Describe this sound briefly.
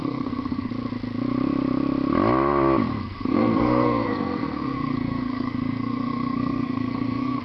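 Dirt bike engine running as the bike rides a trail, heard close up from on board.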